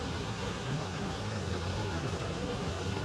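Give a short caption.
Steady background noise with a low hum running under it, with no distinct events.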